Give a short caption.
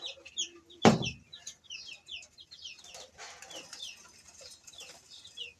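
Chicks cheeping over and over in short, falling high peeps.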